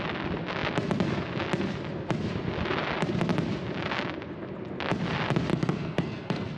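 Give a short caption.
Aerial firework shells bursting in quick succession: sharp bangs over a continuous crackle.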